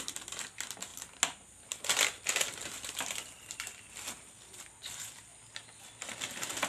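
Thin plastic crinkling and rustling as a black plastic bag and a foil snack packet are handled, in irregular bursts of crackles, loudest about two seconds in.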